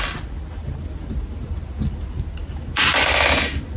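Small top-dressing stones clicking and rattling as fingers push them into place around succulents in a pot: a short rattle at the start, then a louder clatter of many small clicks about three seconds in.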